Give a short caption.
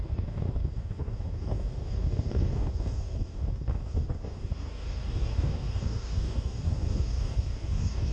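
Wind buffeting an action camera's microphone at road speed on a motorcycle, with the Suzuki DL650 V-Strom's V-twin engine running steadily underneath.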